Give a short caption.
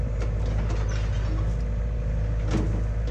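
Caterpillar hydraulic excavator's diesel engine running steadily under load as its boom and bucket push into a tree.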